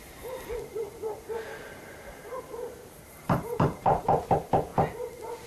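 Rapid knocking on a door, about seven quick knocks in a row more than halfway through.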